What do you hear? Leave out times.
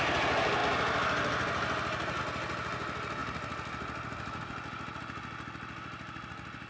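Two-wheel walking tractor's engine running steadily as it pulls a plough through the soil. It fades as the tractor moves away.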